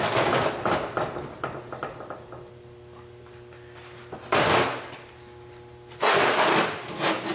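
A BMW E36 rear trailing arm, with its brake rotor and caliper, being shifted and handled on a wooden workbench. A rubbing scrape at the start tapers off, then comes a single clunk about four and a half seconds in and a short run of knocks and clatter a couple of seconds later.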